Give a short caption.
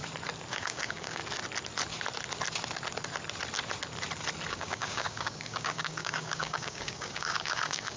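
Cat eating flaked canned tuna from a bowl.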